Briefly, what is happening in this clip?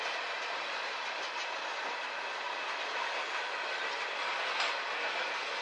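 Freight train cars rolling past at track side: a steady rumble and hiss of wheels on rail, broken by scattered sharp clicks as wheels cross rail joints.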